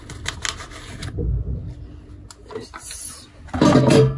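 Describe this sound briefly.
Crinkling of a cocoa powder packet as it is tipped and shaken over a plastic bowl, coming in clusters of crackles.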